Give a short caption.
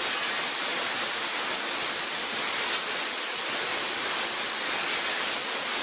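Factory-floor noise from automatic pasta packaging and baling machinery: a loud, steady, even hiss.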